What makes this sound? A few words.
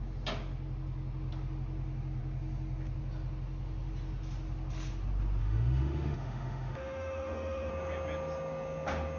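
car engine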